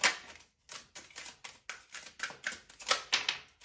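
Tarot cards being shuffled by hand: an irregular run of quick papery clicks and snaps as the cards slide against one another.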